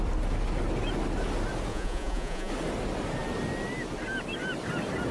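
Ocean surf washing in with a low wind rumble that slowly fades. Short bird calls join about a second in and come more often near the end.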